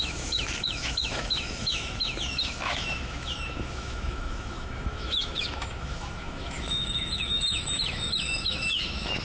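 A small bird calling in fast runs of short, falling chirps, about four a second, in two spells with a pause in between. A few sharp clicks near the end.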